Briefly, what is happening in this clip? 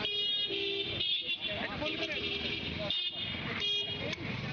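Busy outdoor market din: people talking and vehicle horns tooting a couple of times.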